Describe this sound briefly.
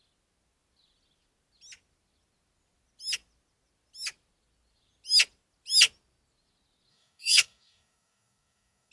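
Eurasian magpie giving seven short, harsh single calls at irregular intervals.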